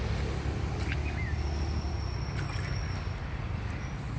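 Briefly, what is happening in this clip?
A steady low rumble.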